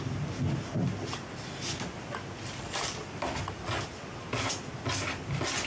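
Hands working tape and insulating lagging around a small model steam boiler: irregular rustles and light clicks as the material is pressed and wrapped.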